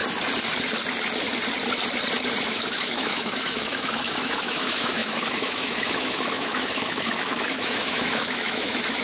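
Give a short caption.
Shallow water trickling and flowing steadily, an even rushing hiss with no distinct splashes.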